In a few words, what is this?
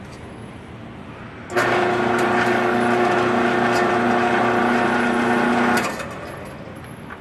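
target carrier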